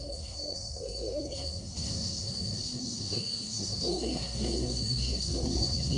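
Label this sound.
owl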